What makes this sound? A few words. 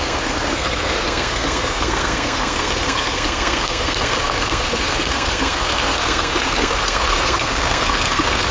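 stream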